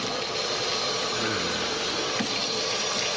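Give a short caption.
Kitchen tap running into a stainless-steel sink, the stream splashing over gloved hands as they are rinsed.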